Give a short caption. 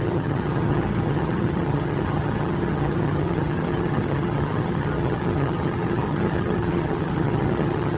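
Steady running noise inside an electric locomotive's cab, a constant hum of several low tones under a rushing noise.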